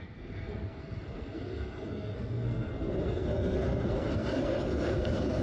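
Jet noise from a twin-engine Eurofighter Typhoon flying in on approach with its landing gear down, growing steadily louder as it draws nearer and holding loud over the last few seconds.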